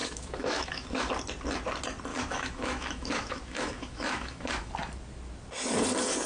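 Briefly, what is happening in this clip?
Close-miked eating of jjajangmyeon (wheat noodles in black bean sauce): wet chewing with rapid mouth clicks and smacks.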